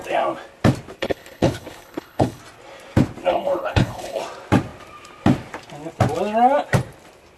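Steel hand tamper pounding loose dirt to pack it down, a dull thud about every three-quarters of a second, about eleven strikes.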